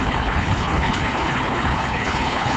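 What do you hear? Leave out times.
Aerial ladder fire truck's diesel engine running steadily in the station bay.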